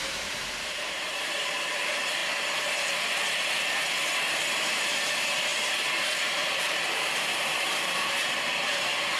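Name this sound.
steam locomotive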